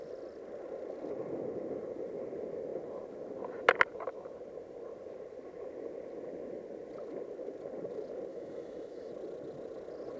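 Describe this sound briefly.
Small waves washing and lapping over a rocky shoreline, a steady wash that rises and falls gently.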